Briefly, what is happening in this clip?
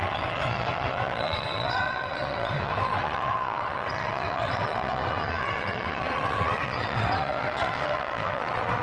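Basketball game in a gym: a ball bouncing on the hardwood court, short high sneaker squeaks, and the continuous chatter of players and spectators, all echoing in the large hall.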